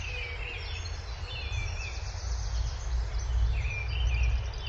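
Songbirds singing in short, warbling phrases over a steady low rumble.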